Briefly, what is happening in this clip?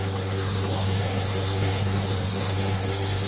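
Crickets chirping faintly over a quiet field.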